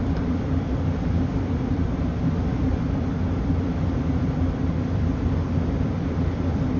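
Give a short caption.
Refrigeration compressors and condenser fans running with a loud, steady hum.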